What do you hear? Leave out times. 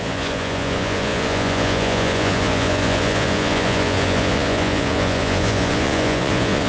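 Tracked tree harvester running, its diesel engine and hydraulics working steadily as the boom and felling head move.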